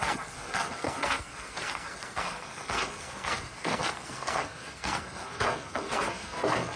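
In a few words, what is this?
footsteps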